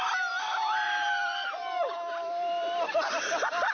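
A wave of water splashing over the boat, at once followed by several riders screaming in long, held shrieks for about three seconds; near the end the screams give way to laughter and hand clapping.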